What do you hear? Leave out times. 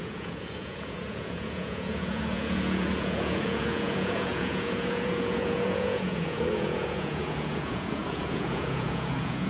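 A motor vehicle's engine running.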